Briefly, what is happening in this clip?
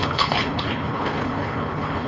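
Vinegar poured from a bottle onto avocado halves on a plate: quiet.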